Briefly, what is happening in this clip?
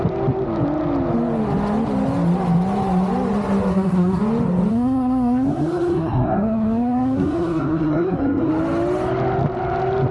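Drift cars sliding with tyres squealing and engines revving.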